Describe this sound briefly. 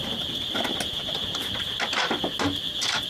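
Small steel parts clicking and tapping by hand as a throttle linkage rod and its return spring are fitted into an aluminium clamp block on the firewall. The clicks are irregular and sharp.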